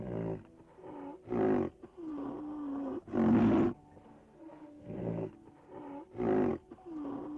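An animal calling loudly again and again, a short harsh call about every one and a half seconds, with softer, longer calls between them that dip and rise in pitch.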